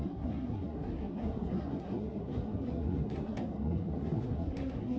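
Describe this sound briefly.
Narrow-gauge railway passenger carriage running along the track, heard from inside the carriage: a steady low rumble with frequent irregular clicks of the wheels over the rail joints.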